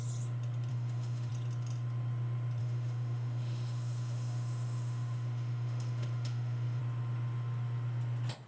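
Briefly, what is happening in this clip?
Metal lathe running a facing cut on a caster socket: a steady low hum from the lathe's drive.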